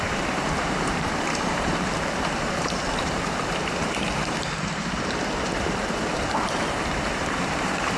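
Steady rush of shallow water, with light splashes and small clicks as a hand feels through it among sticks and grass.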